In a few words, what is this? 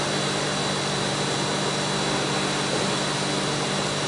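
room tone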